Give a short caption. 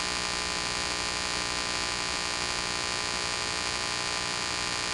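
Steady electrical hum with a hiss over it, unchanging throughout, with no other sound.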